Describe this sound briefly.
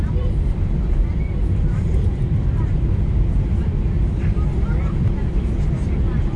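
Airbus A320-214's CFM56 engines at taxi idle, heard from inside the cabin as a steady low rumble with a faint steady hum.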